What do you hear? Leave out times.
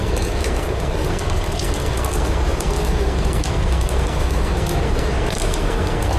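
Irregular small crackles and ticks of soil crumbs and dry roots as a thin root pick combs old soil out of a Dracaena marginata's root ball, with loosened soil pattering down, over a steady low background hum.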